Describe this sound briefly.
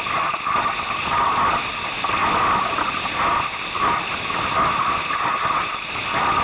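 Steady, loud rush of strong wind buffeting the microphone, mixed with water rushing and splashing along the hull of a small Sunfish sailboat moving fast.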